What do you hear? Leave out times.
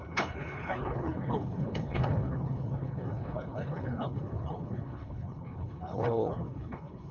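Steady low rumble of the moving Vande Bharat Express heard inside the coach, with a few sharp plastic clicks and knocks as a fold-out tray table is pulled from a seat armrest and swung open.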